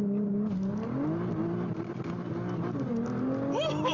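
Nissan GT-R twin-turbo V6, tuned to 660 hp, heard from inside the cabin during a launch-control start. The engine is held steady at launch revs to build boost, then the car pulls away hard with the engine pitch climbing. The pitch dips briefly near three seconds and then climbs again.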